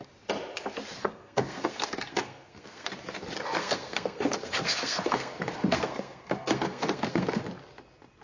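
Handling noise from doll boxes: the clear plastic windows crinkle and crackle in irregular clicks, with the cardboard boxes knocking on a wooden table now and then.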